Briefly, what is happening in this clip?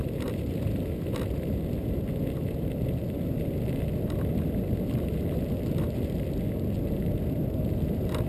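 Xiaomi M365 electric scooter riding along a paved path: a steady low rumble of tyre and wind noise, with scattered light clicks and knocks from bumps in the path.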